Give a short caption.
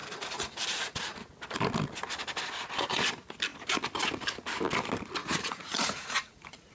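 Small cardboard advent-calendar box being pulled from its slot and opened: card scraping and rubbing, with a run of sharp clicks and snaps.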